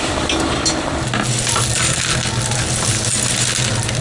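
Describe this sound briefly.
Kitchen work sounds over a steady low machine hum: scattered clicks and knocks of wooden spits and utensils as baked chimney cakes are pushed off their spits and handled.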